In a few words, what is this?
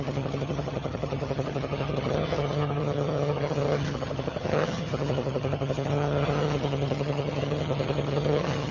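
motorcycle engine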